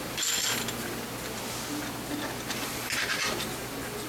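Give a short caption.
3D-printed plastic gears clicking and scraping against each other as they are turned and handled, in short bursts.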